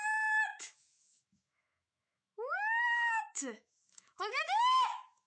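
Three drawn-out, high-pitched exclamations from a man ('waouh', then 'regardez'), each sliding up in pitch and then holding before breaking off. There is silence between them, and no wind noise is heard.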